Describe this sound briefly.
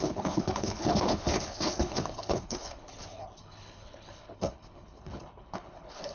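Cardboard trading-card boxes being lifted off a stack and packed away into a case.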